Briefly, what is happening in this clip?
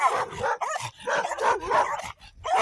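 Several dogs barking aggressively at close range, in fast, dense runs of barks that break off briefly a few times.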